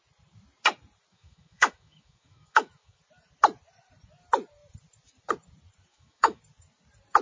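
Watercock calls: a short, sharp note that drops steeply in pitch, repeated steadily about once a second, eight times.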